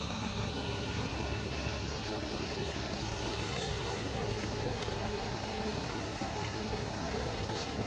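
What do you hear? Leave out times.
Diesel tractor engines running steadily, one pushing wet clay with a front blade and one turning a long drive shaft from its wheel hub to power a clay mixer.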